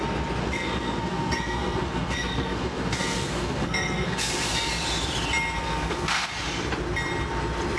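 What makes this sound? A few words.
freight train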